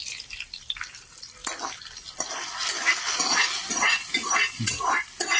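Hot tempering of coconut oil, mustard seeds, dried red chillies and curry leaves tipped from a small pan into a stone pot of rasam, with a ladle scraping the pan. It crackles and sizzles as it hits the liquid, thickening into dense spluttering from about halfway through.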